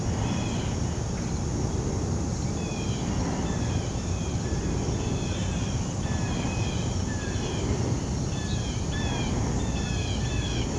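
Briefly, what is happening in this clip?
Insects calling steadily in woodland.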